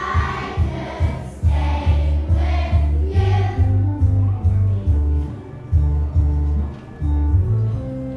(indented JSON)
{
  "title": "neoscenes: When yer 64, Brunswick School performance",
  "date": "2010-12-02 18:44:00",
  "latitude": "-39.84",
  "longitude": "175.03",
  "altitude": "136",
  "timezone": "Pacific/Auckland"
}